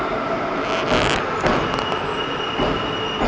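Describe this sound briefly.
JR East E4 Series Max double-decker Shinkansen braking slowly into a platform: a steady rumble of wheels on rail with a few sharp knocks.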